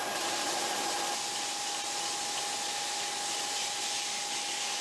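CNC knee mill's end mill cutting the rear-sight dovetail and pocket into a pistol slide, over a steady hiss from the mist-coolant air nozzle. A steady high whine from the cut comes in about one and a half seconds in.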